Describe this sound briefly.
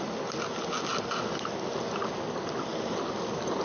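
Kitchen knife slicing through meat on a wooden cutting board: irregular soft cuts and sharp taps as the blade meets the board, over a low steady background hiss.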